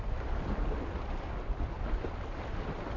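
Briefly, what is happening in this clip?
Small waves washing against a lakeshore.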